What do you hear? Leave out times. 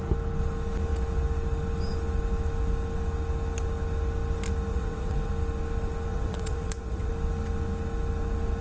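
Steady background hum with a held mid tone, with a few faint light clicks of steel tweezers working the metal cover off a small SIM-card connector.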